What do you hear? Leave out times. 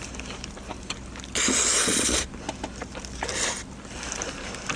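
Close-miked chewing and biting of pizza, with small mouth clicks and a few louder noisy bursts.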